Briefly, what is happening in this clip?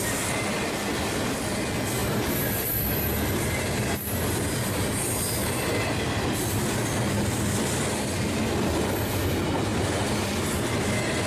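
Intermodal freight train of double-stack container well cars rolling past: a continuous loud rumble and rattle of steel wheels on the rails, with high-pitched wheel squeal at times.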